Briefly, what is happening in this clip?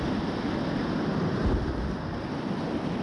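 Whitewater rapids rushing loudly around a whitewater kayak, a steady roar of churning water, with irregular low buffeting on the microphone.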